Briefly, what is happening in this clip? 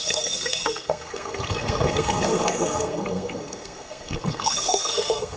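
Scuba regulator breathing underwater: a short hiss of inhalation through the demand valve.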